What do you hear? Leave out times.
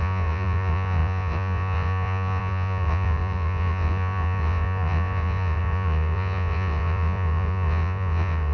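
Outboard motor of a stock outboard racing hydroplane running steadily at low speed, heard close up from the boat's own deck: a loud, even low hum with a thin steady whine above it.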